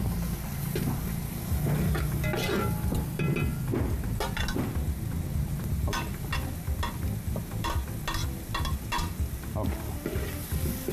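Chopped onions and green chillies frying in hot oil in a pan, sizzling steadily while they are stirred. The stirring utensil clicks and scrapes against the pan many times at an irregular pace.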